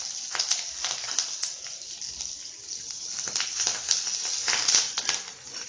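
Cumin, mustard seeds and curry leaves sizzling and spluttering in hot oil in a kadhai, a steady hiss with many sharp crackles. This is the tempering (tadka) stage. From about three and a half seconds in, a metal spatula stirs them around the pan.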